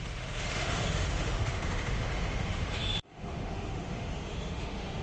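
Street traffic noise with an engine running steadily. The noise drops out abruptly for a moment about three seconds in.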